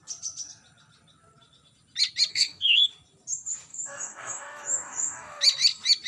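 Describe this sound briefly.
Oriental magpie-robin (kacer) singing in separate bursts of quick whistles, trills and down-slurred notes.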